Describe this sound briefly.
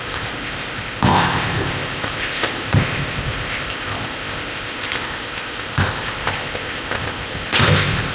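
Volleyball being hit and bouncing on a hardwood gym floor.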